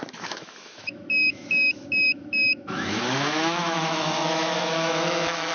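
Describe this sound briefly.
DJI Phantom 4 Pro V2.0 quadcopter giving four short high beeps.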